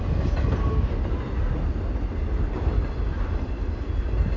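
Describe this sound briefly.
Double-stack intermodal container train rolling past, its well cars' wheels clacking over the rail joints over a steady low rumble.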